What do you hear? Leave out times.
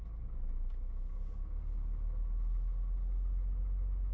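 Scania S 680's V8 engine running with road noise, heard from inside the truck's cab.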